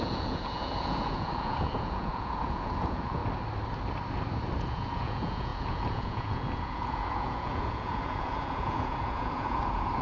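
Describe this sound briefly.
Steady rush of road and motor traffic noise heard from a bicycle riding along a city street.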